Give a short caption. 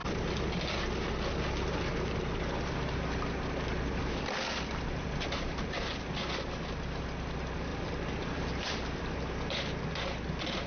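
Fishing boat's engine idling steadily.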